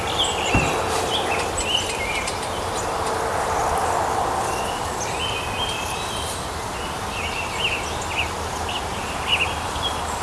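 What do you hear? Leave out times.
Outdoor ambience: a steady distant hum with many short, high bird chirps scattered throughout, and a couple of brief low bumps.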